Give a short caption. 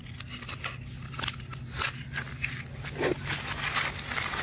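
Hands assembling a 3D puzzle: irregular small clicks, scrapes and snipping sounds as the pieces are handled and fitted together, with a few louder taps.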